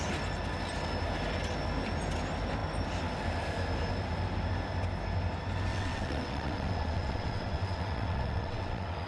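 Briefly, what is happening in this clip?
Reading & Northern diesel locomotives passing at low speed.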